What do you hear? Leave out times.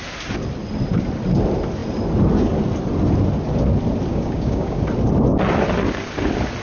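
Thunderstorm.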